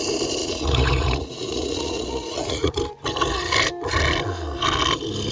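A dog, presented as a bull mastiff, growling in several rough bursts about a second apart.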